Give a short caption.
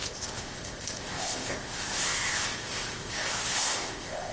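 Soft TPU phone case and paper being handled on a flatbed printer's platform: scattered light clicks and taps.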